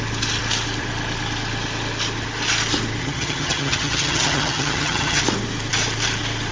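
Diesel engine of a concrete pump truck running steadily, with a few scattered sharp knocks.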